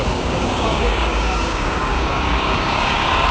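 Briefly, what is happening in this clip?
Busy city street noise: a loud, steady low rumble with voices mixed in.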